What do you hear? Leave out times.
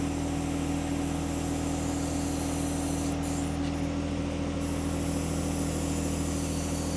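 Steady machine hum: a low drone made of several held tones, running unchanged.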